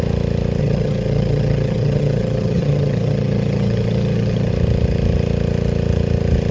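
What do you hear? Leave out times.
An engine running steadily at an even speed.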